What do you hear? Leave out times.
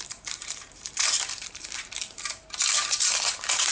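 Packaging being handled during unboxing: plastic wrapping and bags crinkling and rustling in bursts, with small clicks and knocks as parts are taken out and set down.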